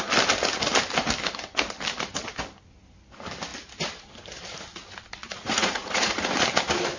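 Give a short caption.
Clear plastic food bags filled with nuts and cookies crinkling and rustling as they are handled and packed into a drawer, with two short pauses.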